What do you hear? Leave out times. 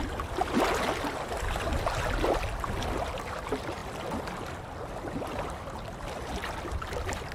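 River water flowing and lapping, many small splashes coming and going in irregular swells.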